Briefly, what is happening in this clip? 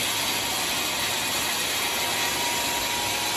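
Large vertical band saw ripping a squared teak log into boards: a steady, dense cutting hiss of the blade in the wood.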